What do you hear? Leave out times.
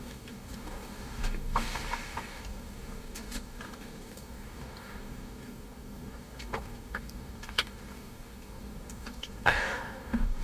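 A person eating close up: chewing.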